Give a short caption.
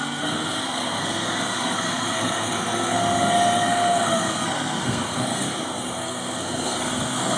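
Vehicle engines running: a pickup truck drives up the street and passes close.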